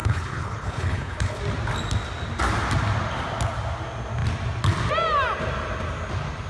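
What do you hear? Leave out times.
Basketball bouncing on a hardwood gym court, a string of sharp impacts ringing in the large hall.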